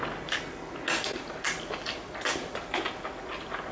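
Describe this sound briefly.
Close-up mouth sounds of a large bite into a doner wrap and chewing it.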